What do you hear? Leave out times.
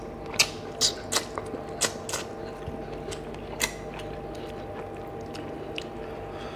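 Close-up sounds of a person eating rice and fish curry by hand.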